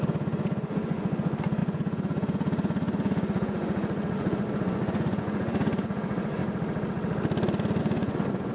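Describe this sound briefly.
Go-kart engine heard from the driver's seat, its pitch rising and falling as it revs through corners.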